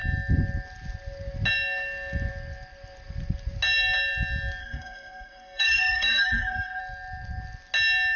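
A bell struck about every two seconds, each stroke ringing out and fading, with two strokes close together around five and a half seconds in. A low, irregular rumble runs underneath.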